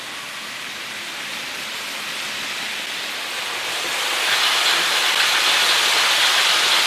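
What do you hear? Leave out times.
Märklin H0 model trains running on the layout's track: a steady hissing rattle of small wheels on the rails.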